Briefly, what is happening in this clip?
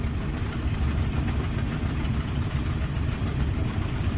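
The B-25 Mitchell's twin Wright R-2600 radial engines running at low power while the bomber taxis, heard from inside the cockpit as a steady, low-pitched engine sound.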